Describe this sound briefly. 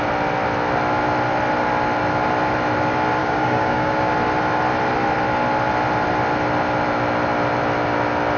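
The model aeroplane's O.S. FT-120 Gemini II twin-cylinder four-stroke glow engine, heard from on board, running steadily at flying power.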